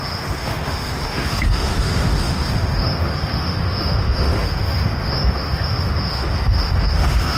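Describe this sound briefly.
Crickets chirring in a steady, high continuous trill, with a faint low rumble of wind underneath.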